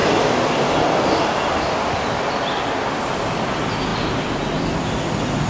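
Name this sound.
traffic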